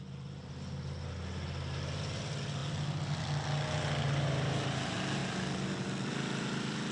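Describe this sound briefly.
Monster truck engines running and revving as the trucks drive over loose dirt. The engine note rises and falls and changes abruptly several times.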